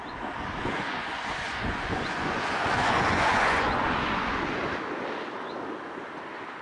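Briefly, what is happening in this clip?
Steam train running.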